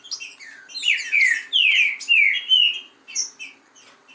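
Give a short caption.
Caged green-winged saltators (trinca-ferro) singing.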